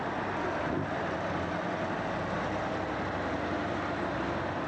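Massey Ferguson 2805's V8 diesel engine running hard and steady under load as the tractor pulls the weight sled.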